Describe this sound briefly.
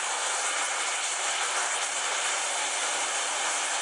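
Steam locomotive blowing off steam.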